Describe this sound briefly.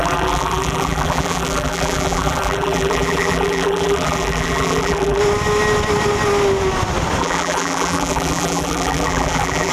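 Senior Rotax Max kart's 125cc two-stroke single-cylinder engine at race pace, heard onboard, its revs falling and climbing again several times through the lap.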